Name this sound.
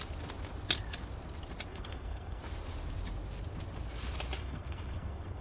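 strap buckle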